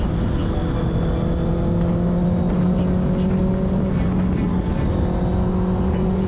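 Motorcycle engine running steadily under way, its pitch creeping slowly upward, over a constant rushing noise.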